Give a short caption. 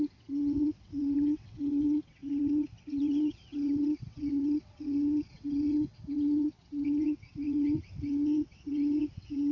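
Buttonquail's low hooting call, the lure for the trap.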